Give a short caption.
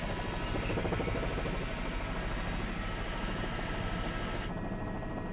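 Helicopter rotor and engine noise, a steady rumble with a rapid flutter.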